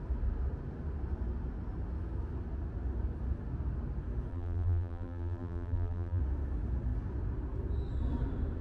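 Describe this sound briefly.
Hogwarts Express ride train running on its track: a steady low rumble.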